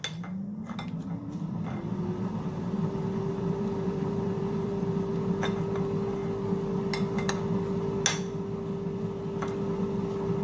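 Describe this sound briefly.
Metal spoon stirring coleslaw in a glass bowl, scraping through the dressed shredded cabbage and clinking now and then against the glass. Under it a steady mechanical hum runs.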